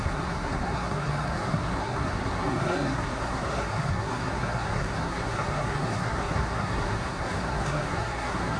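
Subway train running along the track, heard from inside the car: a steady rumble of wheels on rail with a constant low hum.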